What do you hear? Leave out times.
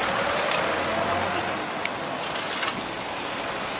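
Road traffic: vehicles running and passing on the road.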